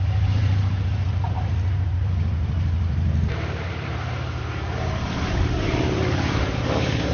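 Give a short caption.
Piston engines of propeller aircraft flying low past, a Boeing-Stearman biplane and a T-28 Trojan.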